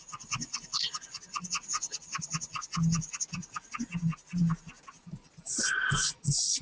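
A pen scratching across paper in quick, short strokes as a drawing is inked. About five and a half seconds in, two louder hissy sweeps follow as the sheet is slid and turned on the wooden desk.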